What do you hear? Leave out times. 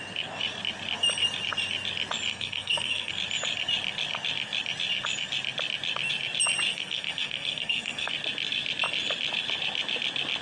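Outdoor ambience: a steady, high, rapidly pulsing chirring chorus.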